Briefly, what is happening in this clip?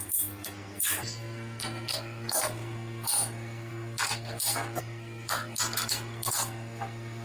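Steel gears of a vintage Vespa gearbox cluster clinking as they are slid onto their shaft and seated against one another: a string of short, sharp metallic clicks at uneven intervals, over a steady low hum.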